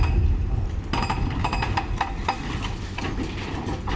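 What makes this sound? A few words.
demolition machinery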